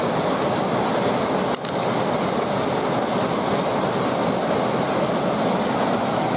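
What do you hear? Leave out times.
Heavy rain pouring steadily onto paving and puddles, a dense even hiss.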